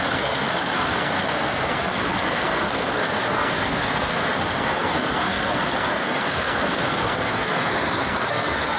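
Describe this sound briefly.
Water gushing from a corrugated plastic hose and splashing onto a lake's surface, carrying fish being released into the lake.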